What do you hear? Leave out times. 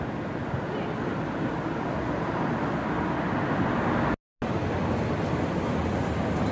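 Steady city street traffic: cars and a bus passing.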